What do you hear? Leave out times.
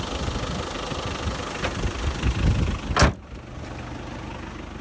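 Hyundai H1 van's engine idling under an open bonnet, with some uneven low thumps.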